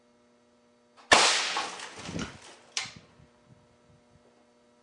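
A 1-inch ball valve air cannon with a .565-calibre barrel fires a hard-alloy cast lead slug at 375 psi: one sudden, very loud blast about a second in as the slug hits an LCD monitor, with a long fading tail. A second sharp crack follows about a second and a half later, then a few small knocks.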